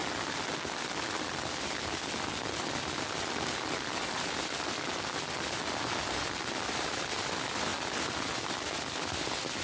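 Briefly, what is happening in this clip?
Heavy rain pouring steadily onto tree leaves, grass and pond water: a dense, even hiss of countless drops that never lets up.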